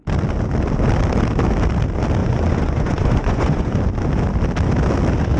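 Wind rushing over the camera microphone of a motorcycle riding at freeway speed: a steady, loud rush that starts abruptly just under half a second in, with the bike's running mixed underneath. Just before it there is a short falling cry.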